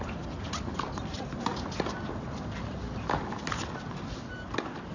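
Tennis balls struck by rackets and bouncing on a hard court during a baseline practice rally: a string of sharp pops, the two loudest about a second and a half apart near the middle, with fainter bounces and footsteps between.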